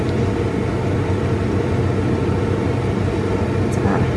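Steady low rushing noise of the kitchen stove area while a curry cooks in a wok on a gas hob, with a light scrape of the spatula against the wok about four seconds in.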